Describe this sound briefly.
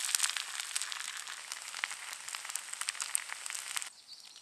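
Food sizzling and crackling in a hot pan.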